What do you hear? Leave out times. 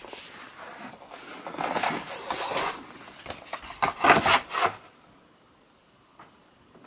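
A wireless keyboard being pushed and slid out of its white cardboard packaging tray.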